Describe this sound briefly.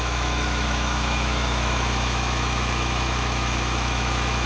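Westinghouse WGen11500TFc tri-fuel portable generator running steadily inside a small shed. Its exhaust is carried outside through an extension pipe fitted to the muffler in place of the spark arrestor, and its tone shifts slightly a couple of times.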